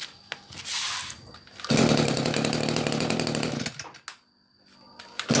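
Kioritz 2326G brushcutter's 23cc two-stroke engine pull-started: a short rasp of the starter cord, then the engine catches and runs loud and fast for about two seconds. It cuts off abruptly, then runs again near the end.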